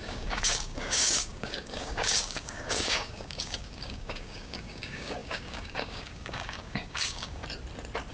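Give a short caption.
Close-miked eating of cold spicy mixed noodles.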